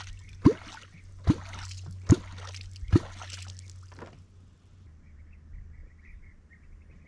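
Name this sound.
catfish clonk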